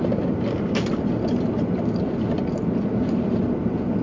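Steady low hum of a parked car running, heard inside the cabin, with a brief click about a second in.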